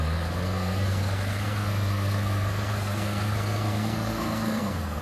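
Off-road 4x4's engine running close by, its revs climbing slowly, then easing off about four and a half seconds in.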